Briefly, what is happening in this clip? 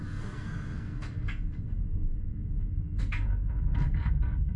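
Metre-gauge ABe 4/12 'Saphir' electric train of the Wynental- und Suhrentalbahn running along the line, heard from the driver's cab: a steady rumble of the running gear under a constant electric hum, with a few single knocks.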